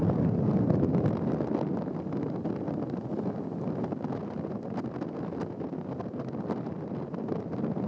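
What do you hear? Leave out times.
Strong gale wind buffeting the microphone.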